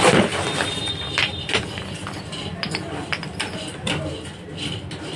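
Small terracotta clay diyas clicking and clinking against one another as they are lifted out of a packing box, with light rustling of paper wrapping; the clicks come singly and irregularly, a few sharper ones standing out.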